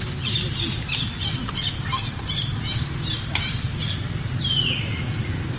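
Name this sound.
animal call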